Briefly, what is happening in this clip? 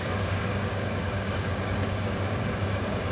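Bimo tracked rice combine harvester running steadily at close range while working the paddy, its engine and machinery making a constant heavy hum.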